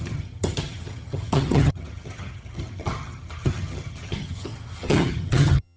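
Wrestlers' bodies and feet thudding and scuffing on a padded wrestling mat as a partner is stepped around and taken over in a throw: a series of thuds, the loudest about one and a half seconds in and two more close together near the end.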